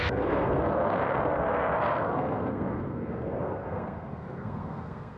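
Jet aircraft engine roar, a C-17 Globemaster's turbofans at first, cut off abruptly under half a second in. Another jet roar swells over the next couple of seconds, then fades away slowly.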